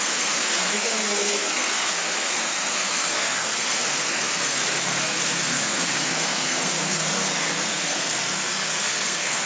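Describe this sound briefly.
A steady, loud hiss with faint, indistinct voices murmuring underneath at times.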